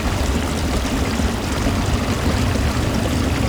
Soundscapes > Nature
Small waterfall in a stream recorded with a Rode NTG-3.